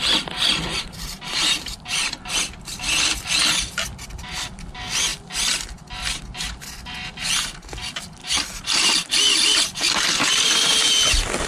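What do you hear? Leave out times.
Orlandoo 1/32 Toyota Tundra micro RC crawler's tiny brushed gear motor and drivetrain whining at a high pitch.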